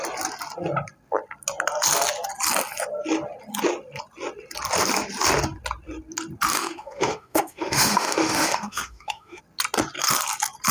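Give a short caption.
Close-miked crunching and chewing of a crunchy fried snack.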